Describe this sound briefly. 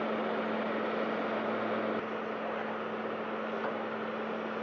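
Chairlift machinery running at the loading station.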